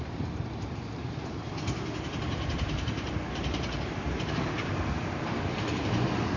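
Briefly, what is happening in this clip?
Double-decker bus's diesel engine running as the bus drives past close by, over a background of town traffic noise.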